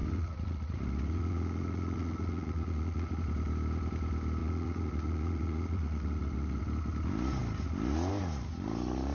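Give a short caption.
Chinese 250cc ATV's single-cylinder engine running, revved up and back down again and again on the throttle.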